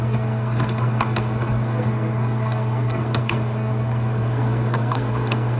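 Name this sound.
hum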